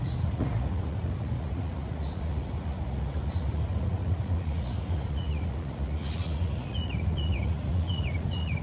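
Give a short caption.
Small birds chirping over the steady low rumble of a flowing river.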